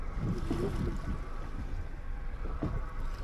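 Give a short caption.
A boat under way: its motor runs steadily beneath a low rumble of wind on the microphone.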